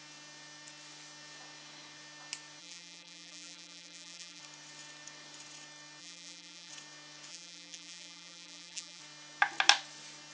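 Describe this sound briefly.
Small metal parts of a DIY PCP airgun's trigger unit clicking and tapping now and then as it is handled and its pins are worked to open it up.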